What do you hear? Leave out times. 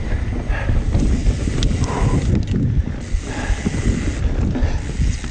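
Mountain bike rolling down a wet dirt-and-rock trail: continuous tyre rumble with many small clicks and rattles from the bike.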